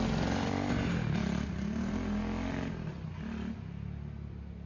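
Lifan 125 single-cylinder four-stroke engine in a Honda CT70 mini bike pulling away on a test ride, its pitch climbing and dropping a few times as it accelerates, then fading as the bike rides off. The owner finds it short of power at higher revs while he tunes the carburetor jetting.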